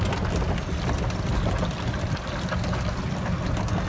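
Steady low rumble of a slowly moving vehicle, with tyre and body noise and faint ticks.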